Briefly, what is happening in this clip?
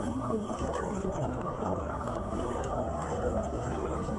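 Underwater noise recorded through a camera's waterproof housing: a dense, muffled rumble and crackle.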